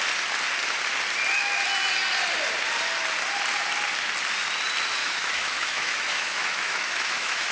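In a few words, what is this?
applause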